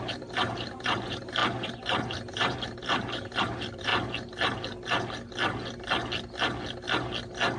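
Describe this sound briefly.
Brastemp Clean BWC11 top-loading washing machine agitating during a rinse.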